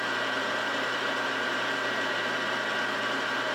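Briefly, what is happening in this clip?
Milling machine running steadily with a boring head on the spindle, boring out a hole in a metal base casting. The sound is a constant mechanical whine with several steady high tones and does not change through the cut.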